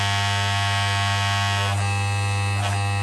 Hair Clippers / Hair-cut with Clippers. In hand and in use.